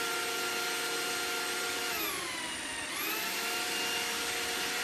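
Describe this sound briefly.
Handheld electric drill spinning the drum of a drum-type drain snake to clear a blocked kitchen sink drain.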